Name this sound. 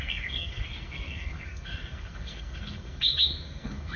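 bulbul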